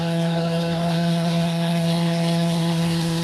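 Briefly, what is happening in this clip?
Pulsejet engine running continuously: a loud, steady buzzing drone with strong overtones.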